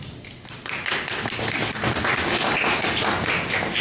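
A small group of people clapping by hand, starting a little under a second in: sharp, irregular, scattered claps.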